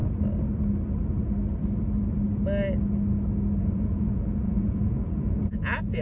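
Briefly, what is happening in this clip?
Steady low road and engine rumble of a car being driven, heard inside the cabin, with a constant low hum.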